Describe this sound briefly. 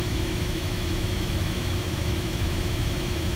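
Room tone.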